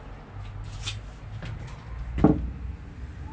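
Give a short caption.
Two knocks over a low, steady rumble.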